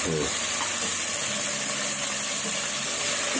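Onions, green chillies and tomatoes sizzling steadily in hot oil in an aluminium pressure cooker, stirred with a wooden spatula.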